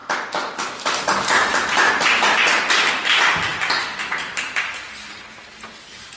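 Small audience applauding: the clapping breaks out suddenly, swells over the first few seconds, then thins out and fades after about five seconds.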